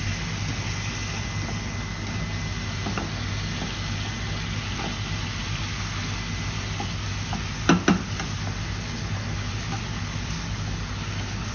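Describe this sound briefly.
Chicken pieces sizzling in a pan of hot oil and soy sauce as a spatula stirs them.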